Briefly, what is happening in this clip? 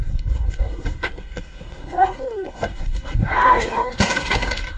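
Children's high-pitched voices calling out, with crunching footsteps and scuffs on loose stony ground.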